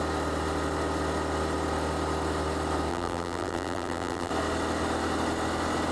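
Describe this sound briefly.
Honda Cross Cub's single-cylinder four-stroke engine running steadily as the motorcycle cruises along a road, heard from the rider's seat.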